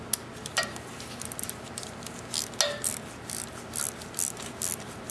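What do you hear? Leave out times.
Ratchet wrench clicking in short, uneven runs while loosening the nut that holds the coolant flange on its stud.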